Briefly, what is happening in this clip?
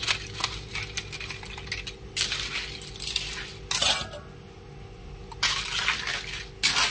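Metal spoon and spatula stirring sea snails in their shells around a wok in sauce: irregular scraping against the pan with clinks and clatters of the shells, broken by a couple of short pauses.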